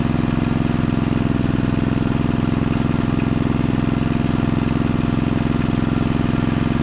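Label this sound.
generator engine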